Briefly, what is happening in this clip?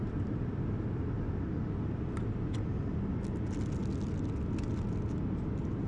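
Steady low roar of a Boeing 787 Dreamliner's cabin in cruise, with scattered crinkles and clicks of foil and plastic food wrappers being handled at the tray table.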